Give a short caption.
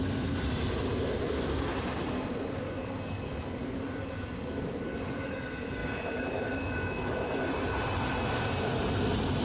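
Union Pacific autorack freight cars rolling past at close range: a steady rumble and clatter of steel wheels on the rail.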